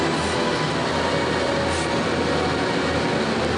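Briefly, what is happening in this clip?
Steady machinery noise of a garment factory floor, with a few sharp clicks and knocks scattered through it.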